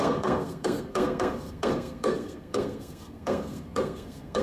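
A pen tapping and scraping on the glass screen of an interactive whiteboard as a word is handwritten: a quick series of short strokes, about two or three a second.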